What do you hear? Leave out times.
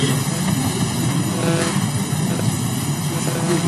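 Steady low hum of a large debating chamber with an indistinct murmur of voices in the background, no one speaking clearly.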